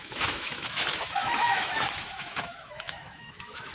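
A rooster crows briefly about one and a half seconds in, over rustling and crunching of dry leaves and twigs underfoot.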